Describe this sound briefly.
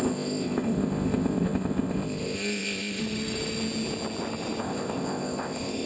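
Multirotor drone's brushless motors and propellers whining, picked up by the onboard camera with rushing air noise over the microphone.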